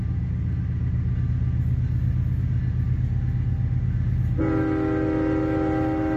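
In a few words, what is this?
locomotive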